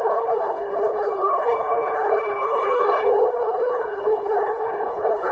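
A pack of foxhounds howling together, many voices wavering and overlapping. A hunting horn sounds one long, steady note about one and a half seconds in.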